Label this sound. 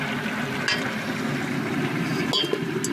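pot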